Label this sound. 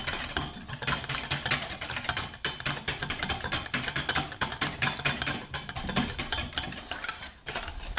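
whisk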